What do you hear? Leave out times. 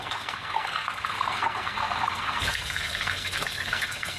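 Chicken pieces deep-frying in hot oil in a wok: a steady sizzle with fine crackling.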